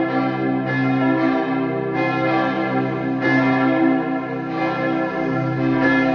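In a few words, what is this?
church bell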